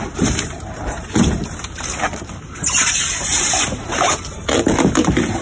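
Irregular rustling and scraping of plastic stretch wrap and cardboard as a wrapped steel roof rack is handled, with sharp knocks about a second in and again about four and a half seconds in as the frame bumps.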